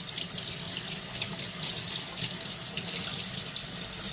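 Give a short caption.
Kitchen tap running steadily into a sink while a gutted yellow croaker is rinsed under the stream, water splashing off the fish into the basin.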